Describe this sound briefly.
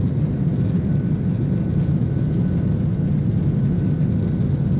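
Cabin noise inside a Boeing 737-800 climbing after takeoff: the steady roar of its CFM56 turbofan engines and rushing air heard over the wing.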